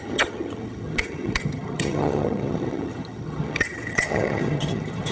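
A person clicking their tongue in quick pairs, three times over, to send a horse forward.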